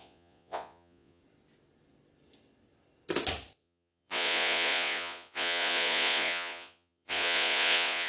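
A 1000 W electric food chopper run in three short pulses of about a second each, its blade churning buttery biscuit crumbs. Before the pulses, a couple of light clicks and a clunk as the motor unit goes onto the lid.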